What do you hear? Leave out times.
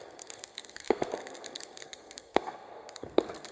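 Consumer fireworks going off.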